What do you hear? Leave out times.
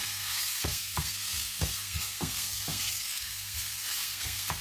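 Food frying in a pan, a steady sizzle.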